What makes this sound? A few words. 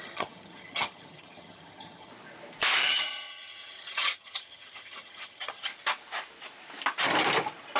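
object handling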